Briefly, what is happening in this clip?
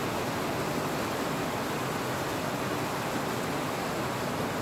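Heavy rain falling steadily, a dense even hiss that does not let up.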